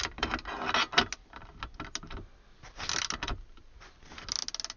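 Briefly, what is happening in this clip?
Ratchet spanner clicking in short irregular bursts, about a dozen strokes, as a bolt holding an armrest to a seat frame is tightened.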